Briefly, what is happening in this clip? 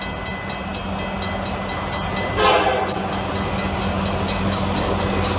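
Union Pacific diesel locomotive approaching a road crossing.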